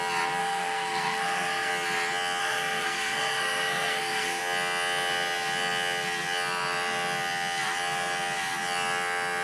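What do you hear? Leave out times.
Cordless electric clippers running with a steady buzz as they cut through an angora rabbit's wool.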